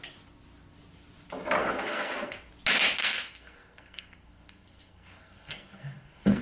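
A performer moving around a wooden table and chairs: a rustle lasting about a second, then a single sharp knock or slap, the loudest sound, and a few soft thumps near the end.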